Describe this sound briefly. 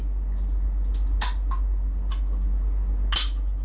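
A few sharp clinks of tableware, plates and utensils being handled, over a steady loud low hum.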